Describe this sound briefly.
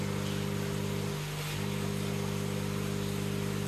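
New 50-watt, 70-litre-per-minute aquarium air pump running with a steady electric hum, not very noisy.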